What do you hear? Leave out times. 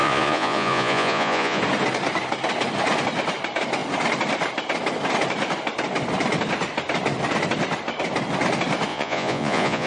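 Diesel-hauled passenger train passing close by, its wheels clattering over the rail joints.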